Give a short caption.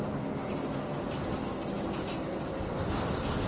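Scania East Lancs OmniDekka double-decker bus heard from inside while on the move: a steady engine drone whose pitch shifts as the bus changes speed.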